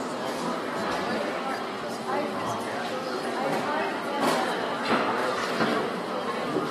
Element 93 Cafe is a food service option for the SUNY New Paltz community. The recording was taken using a Snowball condenser microphone and edited using Garage Band on a MacBook Pro. The recording was taken during a busy time of day